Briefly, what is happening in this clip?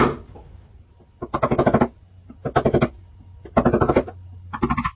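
A wood chisel pushed by hand into the board, paring the outside edge of a hinge mortise.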